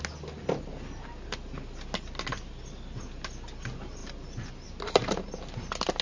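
Irregular light clicks and metal clinks as tools and parts are handled on the exposed rocker-arm valve train of an Isuzu 4BC2 diesel engine, with quick runs of clicks about five seconds in and again near the end.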